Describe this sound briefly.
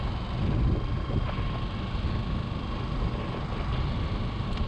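Motorcycle engine running steadily while riding along a dirt road, with tyre rumble and wind noise mixed in.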